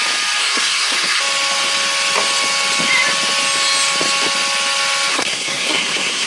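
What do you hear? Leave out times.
Cordless drill driving small screws to fit hardware to a wooden cabinet, with scattered clicks and knocks of wood being handled, over a steady hum.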